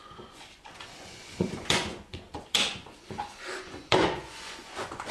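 Several sharp knocks and clacks as an Einhell TC-BJ 900 biscuit joiner is handled and set against a wooden board, the loudest about four seconds in. No motor runs: the machine is unplugged.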